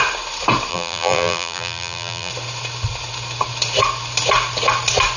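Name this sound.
vegetable peeler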